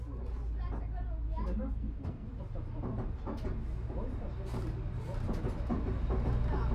Malbork, Poland, tourists train
short tour on tourist train
13 August 2014